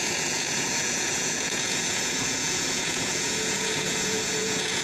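Steady hiss of a stove burner heating a homemade biscuit-tin still of boiling liquid smoke, with a few faint ticks as condensed distillate drips into a glass mug.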